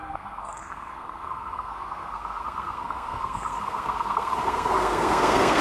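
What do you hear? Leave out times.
Vande Bharat Express electric trainset approaching at speed and passing close by.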